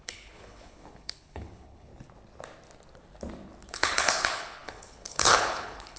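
Plastic courier packaging being torn open by hand: crinkling and rustling, with two louder bursts of tearing about four and five and a half seconds in.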